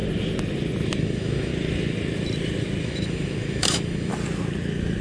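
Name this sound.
wind noise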